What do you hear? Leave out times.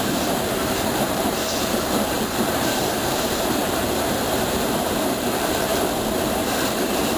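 Passenger train running at speed, heard from an open window of the moving car: a steady rumble and rattle of wheels on rail.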